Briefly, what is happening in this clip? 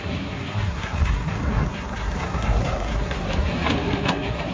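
Old Bedford army truck's engine running as the truck crawls slowly through deep mud.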